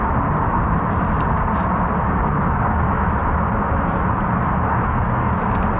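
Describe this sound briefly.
Steady rushing background noise with a low hum, and a few faint light clicks as a steel caliper is worked against an aluminium spar.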